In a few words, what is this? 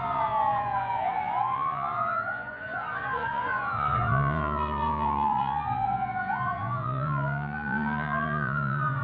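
siren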